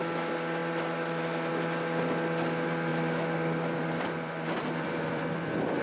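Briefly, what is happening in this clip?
Small two-stroke outboard motor running at a steady cruising speed, pushing an aluminium boat across open water.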